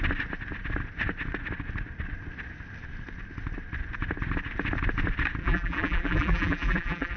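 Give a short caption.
Wind rushing over a camera moving fast along a dirt trail, with constant rattling and knocks from the jolting ride.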